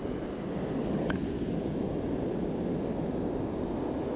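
Surf breaking on the shore, mixed with wind rushing over the microphone: a steady, low rushing noise. There is one brief click about a second in.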